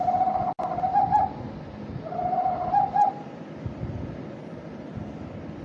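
An owl hooting: two long, steady hoots, each a little over a second, less than a second apart.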